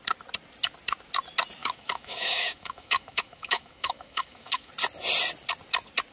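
Whole squid grilling on skewers directly on hot charcoal embers, crackling with frequent sharp pops, about four a second. Short bursts of hiss come three times, about three seconds apart.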